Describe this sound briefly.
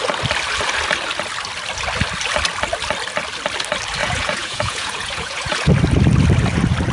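Water splashing and rushing along the hulls of a Hobie Getaway sailing catamaran under way, a steady wash full of small crackling splashes.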